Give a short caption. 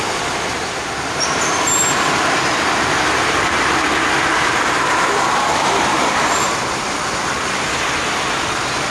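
Street traffic at a tram junction: cars and vans passing, with Iyotetsu street trams running over the rails.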